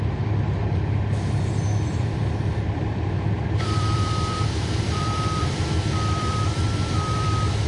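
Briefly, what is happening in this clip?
Cummins ISL9 diesel engine of a NABI 40-foot city bus running steadily, heard from inside the rear of the bus.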